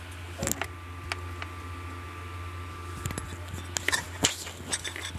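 Fork and ceramic dishes clicking and clinking as noodles are moved between bowls. There are a couple of sharp clinks about a second in and a denser run of them in the second half, over a steady low hum.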